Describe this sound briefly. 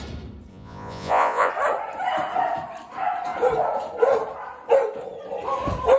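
A dog barking.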